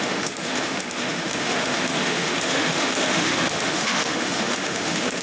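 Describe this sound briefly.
Plastic card automatic packaging machine running: a steady, dense mechanical clatter made of many fast small clicks, with a few sharper clicks standing out now and then.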